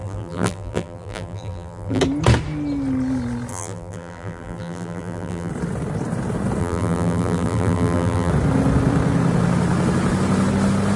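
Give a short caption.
Portable twin-tub washing machine being set going for a rinse: a run of clicks and knocks from its lid and controls.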